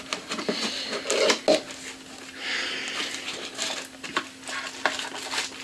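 A boxed mug being unpacked by hand: scattered clicks and rustling of the cardboard and packaging, with one sharp knock a little under two seconds in.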